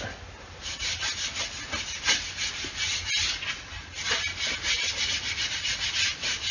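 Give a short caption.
Cotton cloth rubbed hard back and forth over the oiled blade of a wooden canoe paddle in quick hissing strokes, buffing off the excess oil.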